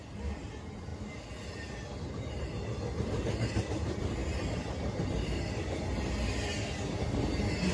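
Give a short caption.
Intermodal freight cars carrying highway trailers rolling past: a steady rumble of steel wheels on rail.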